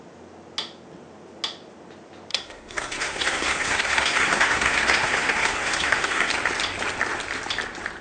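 Sharp ticks a little under a second apart, then hand clapping that starts about two seconds in and goes on for about five seconds, fading near the end.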